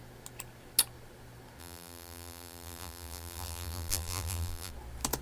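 Computer keyboard typing: a few separate clicks in the first second, then a quick run of keystrokes from about three and a half seconds in.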